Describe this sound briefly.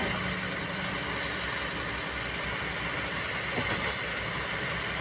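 Diesel engines of Kobelco hydraulic excavators running steadily under working load.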